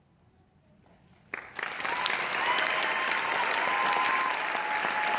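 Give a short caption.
A brief hush after the choir's last note.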